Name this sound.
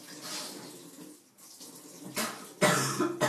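coughing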